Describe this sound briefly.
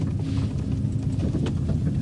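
Steady low engine rumble heard from inside a car aboard a vehicle ferry, with scattered faint ticks.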